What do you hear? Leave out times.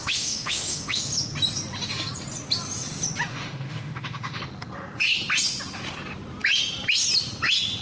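Infant macaque screaming in distress.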